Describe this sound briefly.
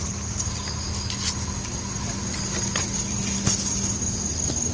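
Crickets trilling steadily in one high, even tone.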